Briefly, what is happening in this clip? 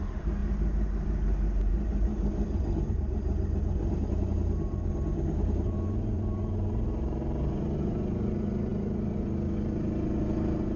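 Turbocharged 1988 Chevrolet Caprice engine pulling the car along the road, heard from inside the cabin.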